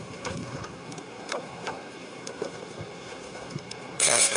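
Nylon zip tie being pulled tight around a wire bundle: a short, rapid ratcheting zip lasting about half a second, a little after four seconds in. Before it come a few light clicks and rustles from the wires being handled.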